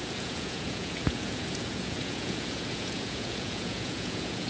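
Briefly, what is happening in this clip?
Steady rain falling, with a few sharper single drop ticks here and there.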